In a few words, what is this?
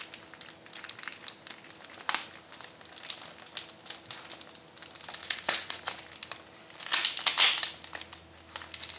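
foil mailer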